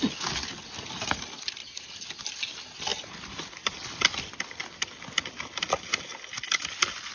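Dry leaf litter and twigs crackling and rustling as gloved hands sweep them aside around a wild mushroom and work it free of the soil, with many scattered small irregular clicks.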